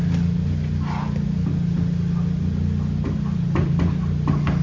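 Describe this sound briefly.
Dry-erase marker tapping and stroking on a whiteboard as a long number is written.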